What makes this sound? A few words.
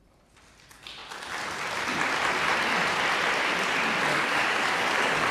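applause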